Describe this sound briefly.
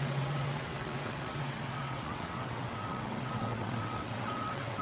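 Sawmill band saw running steadily with a low motor hum as a wooden board is fed through the blade.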